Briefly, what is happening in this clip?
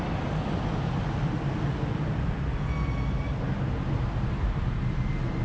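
City street traffic heard from a bicycle, with wind on the helmet camera's microphone: a steady low rumble.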